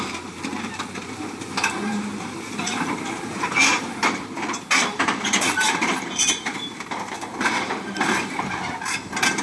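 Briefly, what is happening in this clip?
Caterpillar forestry excavator's diesel engine running steadily.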